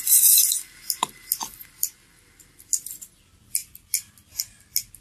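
Curly brass scrap shavings crinkling and clinking as they are handled in and out of a crucible. A dense crinkly rustle near the start gives way to a string of separate light, crisp clicks.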